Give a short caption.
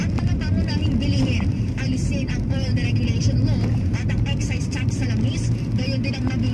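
Steady engine and road drone inside a moving car's cabin, with a voice faintly over it.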